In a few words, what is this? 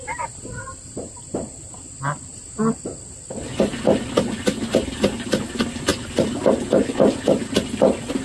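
knocking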